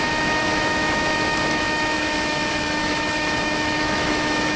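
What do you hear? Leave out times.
An RC model airplane's motor and propeller, heard through its onboard camera over wind rush.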